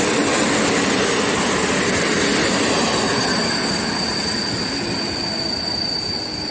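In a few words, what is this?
passenger train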